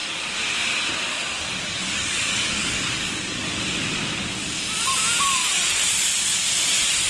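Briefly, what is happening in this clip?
SAR 620 class steam locomotive 621 "The Duke" standing with steam escaping at track level.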